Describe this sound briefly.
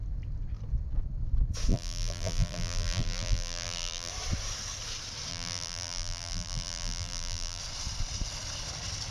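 Wind buffeting the microphone on a boat, a heavy low rumble.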